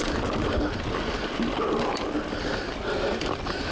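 Mountain bike rolling over a dirt singletrack: steady tyre and trail noise with a few scattered clicks and rattles from the bike, and the rider breathing hard about two seconds in.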